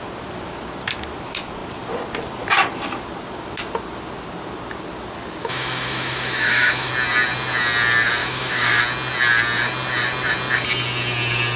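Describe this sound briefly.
Electric nail drill. First a few clicks as a rounded bit is fitted into the metal handpiece.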